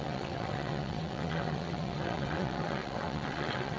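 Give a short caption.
Steady rushing roar of an oxy-acetylene brazing torch heating the copper pipe joints of a faulty air-conditioning compressor to unsweat it, over a constant low hum.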